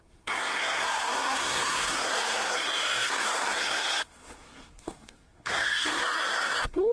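Handheld power tool running in two bursts, a long one of nearly four seconds and a short one of about a second, each starting and stopping abruptly, as boards are fastened to the wooden barn posts.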